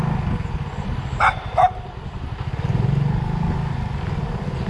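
Slow-moving vehicle engine with a low, steady hum, and a dog barking twice, close together, about a second in.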